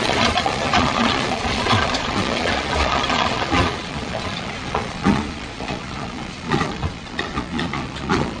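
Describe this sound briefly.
Dump truck's engine running as the hydraulic hoist tips the loaded bed.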